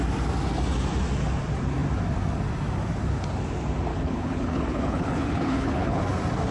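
Steady city street traffic noise: a continuous rumble of car engines and tyres.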